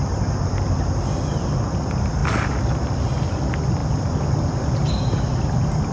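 Steady high-pitched drone of insects calling, over a low rumble, with one brief rustle about two and a half seconds in.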